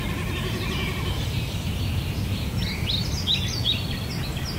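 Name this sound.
songbird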